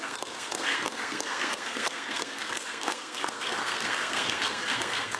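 Audience applause: many hands clapping together in a steady round that starts abruptly at the close of a poem reading.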